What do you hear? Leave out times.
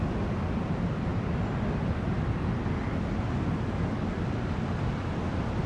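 Jetfoil under way: a steady low rumble with a rush of wind and water, even throughout.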